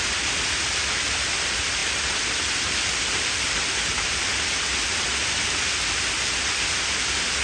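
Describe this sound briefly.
Small ribbon waterfall, about 10 m high, falling and splashing down terraced rock ledges: a steady hiss of falling water with no breaks.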